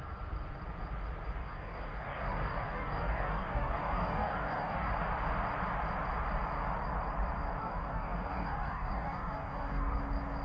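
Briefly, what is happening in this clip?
A cricket trills steadily in fast, even pulses at a high pitch.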